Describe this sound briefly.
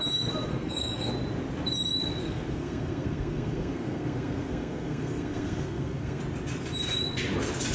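PCC streetcar New Jersey 26 rolling slowly forward along the carbarn track on a test run, with a steady low rumble of motors and wheels.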